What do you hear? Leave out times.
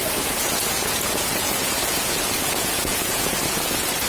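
Steady rain falling on pond water and wet leaf litter, a dense even hiss of many small drops.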